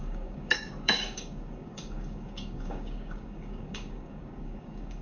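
Metal forks and a spoon clinking and scraping against plates and a metal bowl while eating. A cluster of sharp clinks comes about a second in, followed by single taps roughly once a second.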